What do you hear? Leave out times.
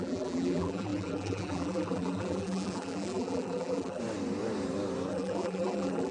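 Wingless sprint car engines racing on a dirt oval, their pitch rising and falling over and over as the cars go through the turns and down the straights.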